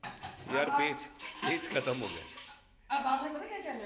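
Steel dishes, pots and cutlery clinking and clattering irregularly as they are washed by hand at a sink.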